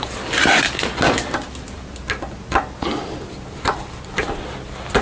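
Irregular metallic clicks and short scrapes of needle-nose pliers working a threaded headset ball race onto a bicycle fork's steerer tube, which is threading on with difficulty.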